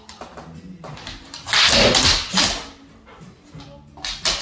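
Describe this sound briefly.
Dogs scuffling on a laminate floor.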